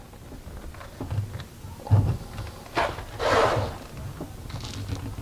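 PVC drain pipe and fitting being pushed together and twisted during cementing: plastic scraping and a few knocks against the wooden framing, with the loudest scrape about three and a half seconds in.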